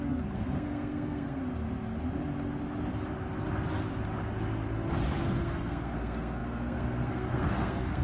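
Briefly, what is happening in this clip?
Interior sound of an Alexander Dennis Enviro200 single-decker bus's Euro 5 diesel engine and Allison automatic gearbox under way.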